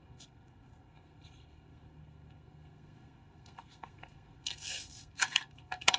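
Paper drafting tape being pulled and torn off its dispenser: faint handling clicks, then about five seconds in a short ripping sound followed by a couple of quick sharp snaps.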